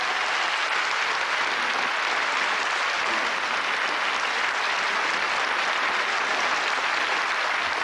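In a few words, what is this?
applause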